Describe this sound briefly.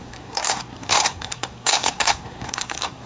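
4x4 Rubik's Cube (Rubik's Revenge) being turned by hand.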